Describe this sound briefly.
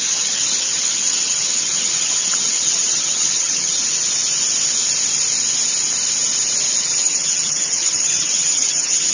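A steady high-pitched hiss, level throughout.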